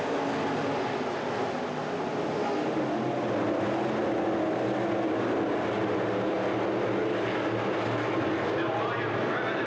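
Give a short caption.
A pack of IMCA Sport Modified dirt-track race cars, V8 engines, racing around the oval. Several engines overlap in one loud, continuous drone that shifts in pitch as the cars pass.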